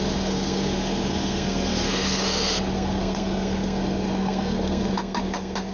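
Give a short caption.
Kitchen cooking sounds: a steady hum under a rushing hiss.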